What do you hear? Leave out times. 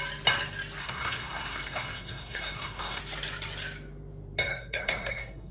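Metal spiral whisk stirring milk, sugar and yeast in a glass bowl.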